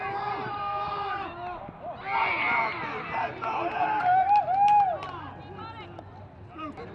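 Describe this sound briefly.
Players and spectators at a baseball game shouting and cheering in several bursts.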